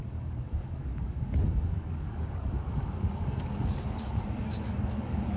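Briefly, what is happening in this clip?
Street traffic.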